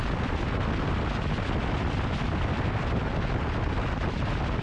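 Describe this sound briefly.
Steady wind rush buffeting a camera mounted low on the side of a moving 1971 GMC Sierra pickup, with the truck's driving noise underneath. The sound holds even with no changes.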